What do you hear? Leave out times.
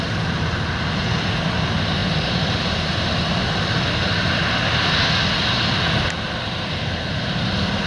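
Claas Lexion 770 combine harvester cutting wheat at close range: its engine and threshing machinery running steadily under load.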